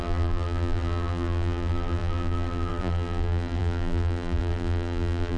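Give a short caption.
Heavy paving equipment and dump trucks running, with wind buffeting the microphone.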